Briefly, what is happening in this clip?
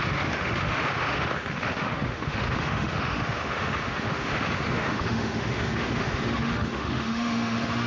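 Steady wind noise on the microphone of a sport motorcycle riding at about 40 km/h, with the bike's engine running underneath.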